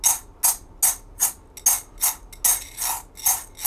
Sound effects > Objects / House appliances
CHAINMvmt-Blue Snowball Microphone, CU Chains, Jumping Out of Ceramic Bowl Nicholas Judy TDC
Chain jumps out of a ceramic bowl.